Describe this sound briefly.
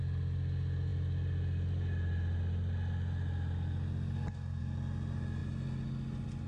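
Massey Ferguson 2640 tractor's six-cylinder diesel engine running steadily under load as it pulls a land leveler.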